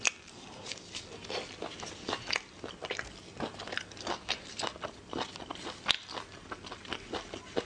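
A person chewing spicy snails close to a clip-on microphone, with many short wet clicks and crackles and a few louder snaps as the snail meat is bitten and the shells are pulled apart by gloved hands.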